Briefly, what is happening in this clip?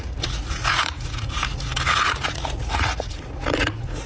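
Freezer frost being bitten and chewed close to the microphone: loud, irregular crunches one after another.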